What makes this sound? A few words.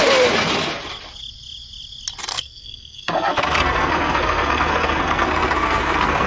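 tractor engine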